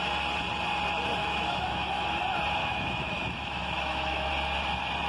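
Hitachi excavator's diesel engine running steadily, a low drone under a constant high hiss, as its boom works to lower workers from the rooftop.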